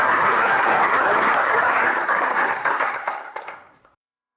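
Audience applauding, a dense patter of many hands clapping that fades out a little after three seconds in and ends in silence.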